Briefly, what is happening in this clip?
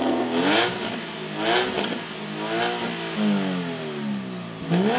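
Porsche Boxster Spyder's flat-six, breathing through a SOUL Performance exhaust with turndown tips, revved in place in two runs of quick blips, each rising and falling in pitch.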